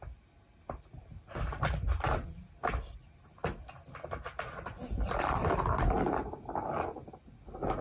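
Plastic ball-track cat toy rattling as a cat bats a light-up ball around it: a few sharp clicks and knocks, then longer stretches of rolling and clattering plastic.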